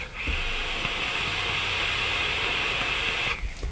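Steady hiss of a long draw on a Medusa rebuildable tank atomiser fired on an Asmodus Minikin V2 dual-18650 mod, air pulled through the atomiser's airflow over the firing coil, lasting about three seconds and stopping abruptly.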